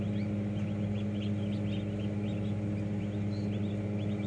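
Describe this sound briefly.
Many rapid, high-pitched peeps from newly hatched ducklings, over the steady low hum of incubator machinery.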